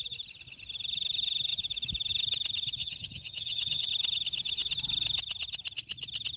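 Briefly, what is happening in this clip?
Walang kecek, a green leaf-winged katydid, singing.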